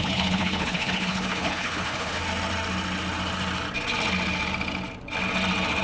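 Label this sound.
lathe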